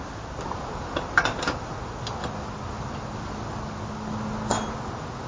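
A few light clicks and taps from hands working on a motorized bicycle: a cluster about a second in, and one sharper click near the end, over a faint low hum.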